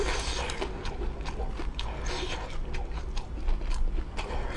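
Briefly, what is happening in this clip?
A person biting into and chewing fried glutinous rice cakes (youzhagao) close to a clip-on microphone, with many small clicks.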